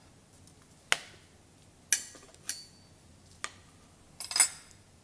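Metal fork clinking and scraping against a glass baking dish while serving a cheese-topped casserole onto a plate: a handful of separate sharp clinks with a short ring, irregularly spaced, with a quick cluster near the end.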